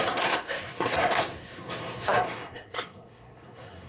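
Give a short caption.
Things being handled: clattering and rustling.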